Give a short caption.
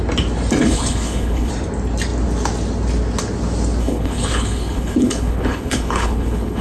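Eating at the table: fingers squishing and mixing rice and curry on plates, chewing, and scattered sharp clicks and knocks of a plastic spoon and dishes.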